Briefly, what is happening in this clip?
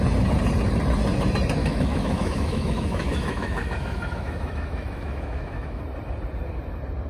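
Freight cars, covered hoppers and tank cars, rolling past close by: a steady rumble of steel wheels on rail with clattering clicks over the joints.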